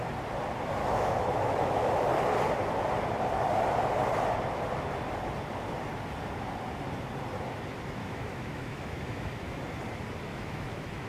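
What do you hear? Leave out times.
JR West 521-series electric multiple unit running on the line, its motor car KuMoHa 521-34 giving a steady rumble of wheels on rail.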